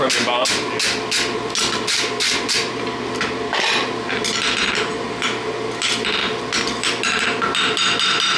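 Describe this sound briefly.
Hand hammer forging a red-hot draft horseshoe on a steel anvil.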